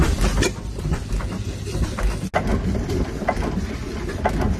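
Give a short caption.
Associated Six Mule Team single-cylinder hit-and-miss gas engine running, with sharp knocks and clicks from its firing and valve gear at uneven spacing, a few much louder than the rest.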